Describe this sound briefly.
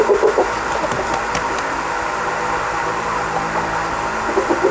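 Mostly quiet, with Dominique chickens making sparse sounds.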